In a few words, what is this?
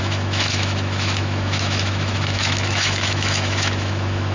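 handling noise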